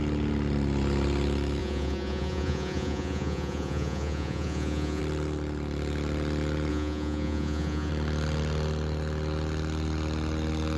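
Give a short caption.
Farmall M tractor's four-cylinder engine running hard under load as it drags a weight-transfer pulling sled. It is loud and steady, its pitch wavering and sagging slowly in the later part of the pull as the load builds.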